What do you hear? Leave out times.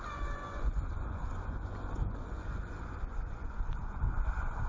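Strong wind buffeting and rumbling on the microphone over a steady rushing noise.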